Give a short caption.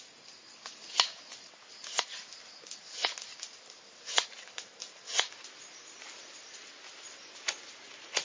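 Large kitchen knife striking a round wooden chopping block as it slices ginger and chops green onions. The knocks come at irregular intervals.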